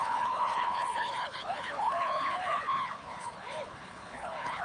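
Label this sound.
shouting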